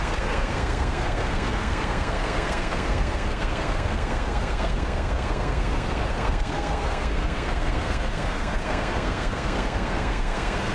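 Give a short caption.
Steady, loud rush of wind and choppy water, with a deep rumble underneath.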